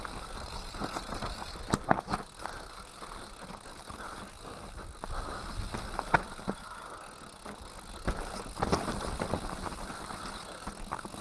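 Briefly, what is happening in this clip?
Enduro mountain bike rattling down a rocky singletrack.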